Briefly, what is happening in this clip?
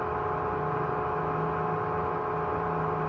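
Steady hum and whir of room equipment such as a projector or computer fan: several steady tones over a low rumble, with no change.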